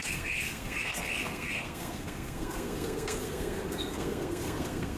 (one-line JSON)
{"title": "芳苑村, Fangyuan Township - On the streets of a small village", "date": "2014-03-09 08:18:00", "description": "The sound of the wind, On the streets of a small village\nZoom H6 MS", "latitude": "23.93", "longitude": "120.32", "altitude": "5", "timezone": "Asia/Taipei"}